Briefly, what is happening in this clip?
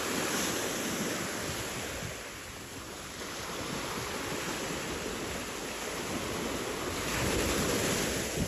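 Small ocean waves breaking and washing up the shore.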